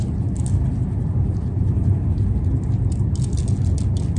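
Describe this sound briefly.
Black pepper shaken from a shaker onto raw fish fillets on aluminium foil: faint, scattered pattering of grains and light rattles of the shaker, over a low steady hum.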